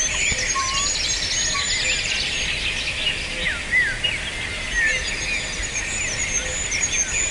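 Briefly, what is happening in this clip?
Many small songbirds singing at once in a dawn chorus: overlapping high chirps, trills and short whistled phrases over a steady background noise.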